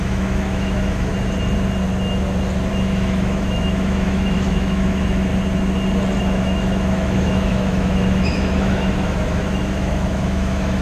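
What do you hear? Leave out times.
Steady mechanical hum holding several fixed pitches, the strongest one low.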